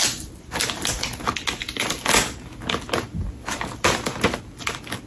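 Plastic chip bags crinkling and rustling in short, irregular crackles as they are handled and pushed into place, the loudest crackle about two seconds in.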